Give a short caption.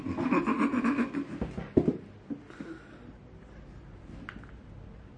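Handling noise: rustling and light knocks as a pair of flats is moved about.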